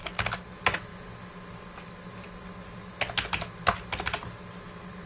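Typing on a computer keyboard: two short bursts of keystrokes, one at the start and one about two and a half seconds in, with a pause between them.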